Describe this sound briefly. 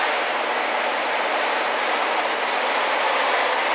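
Class 55 Deltic locomotive's twin Napier Deltic two-stroke diesel engines working steadily, heard from an open coach window behind it. The engine sound is mixed with rushing air and wheel-on-rail noise.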